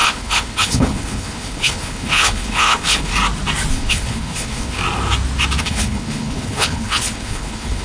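Soft brush tip of an Ecoline watercolour brush pen stroking across rough cotton watercolour paper: a quick, irregular series of faint, short scratchy strokes.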